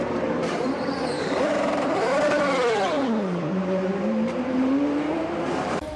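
IndyCar twin-turbo V6 engines running on pit lane. About two seconds in, one engine's pitch climbs and then drops steeply, then rises steadily again as the car pulls away from its pit box. The sound changes abruptly shortly before the end.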